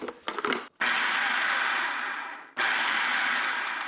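Electric food processor pulsed twice, its motor and blade running about a second and a half each time, then stopping abruptly. It is blending a batch of basil pesto in the final pulses after the Parmesan goes in.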